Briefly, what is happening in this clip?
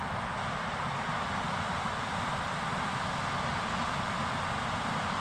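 John Deere S780 combine harvesting corn with a 16-row chopping corn head while unloading into a grain cart pulled by a tractor alongside.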